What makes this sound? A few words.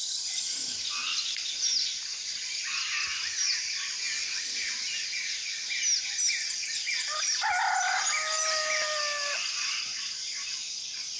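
rooster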